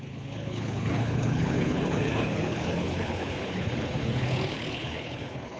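A vehicle engine runs amid outdoor street noise, fading in over the first second.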